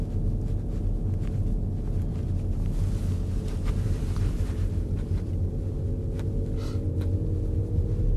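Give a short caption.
Car engine running with low road rumble, heard from inside the cabin while driving slowly; the engine note drifts gently up and down in pitch.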